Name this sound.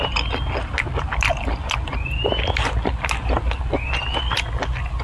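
chewing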